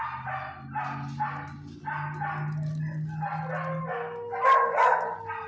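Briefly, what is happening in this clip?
Shelter dogs barking and howling in repeated bouts.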